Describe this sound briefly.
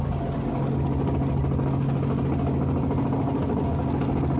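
Robinson R44 Raven II helicopter in flight, heard from inside the cabin: the steady drone of its six-cylinder piston engine and rotors.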